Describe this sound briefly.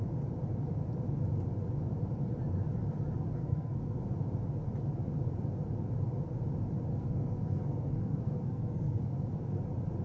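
Steady cabin roar inside an Airbus A350-900 in flight: the deep, unchanging drone of its Rolls-Royce Trent XWB engines and rushing air, with a faint steady hum above it.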